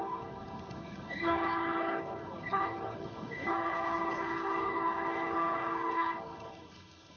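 Multi-chime diesel locomotive horn sounding the grade-crossing signal: two long blasts, a short one, then a final long one.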